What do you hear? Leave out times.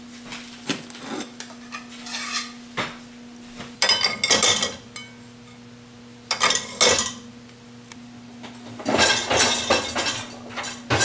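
Ceramic plates and dishes clinking and clattering as they are handled in a dishwasher's racks, in several separate bursts, over a steady low electrical hum.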